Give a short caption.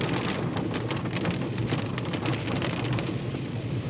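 Hail pelting a car's roof and windows, heard from inside the car: a dense, loud clatter of countless small hits.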